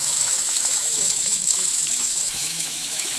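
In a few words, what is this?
water spray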